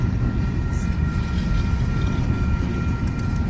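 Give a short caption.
Coal train of hopper cars rolling past, a steady rumble of wheels on rail with a thin steady high tone held above it.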